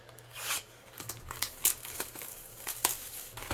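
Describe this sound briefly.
Plastic shrink wrap being torn and crinkled off a sealed trading-card hobby box, with irregular sharp crackles.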